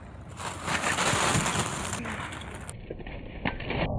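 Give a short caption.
A pile of plastic ping pong balls clattering and rustling as a puppy leaps and scrambles through them, in two loud rushes.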